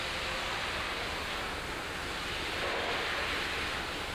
langenfeld, steel factory
industrial production - recording inside a factory hall of the steel company schmees - here: abspritzen der stahlform mit wasserdrucksstrahl
soundmap nrw/ sound in public spaces - in & outdoor nearfield recordings
Langenfeld, Germany, 22 July, 13:40